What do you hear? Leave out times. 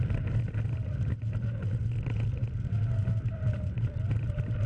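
Off-road vehicle's engine running continuously while driving, a deep steady drone with a higher whine that wavers up and down with the revs.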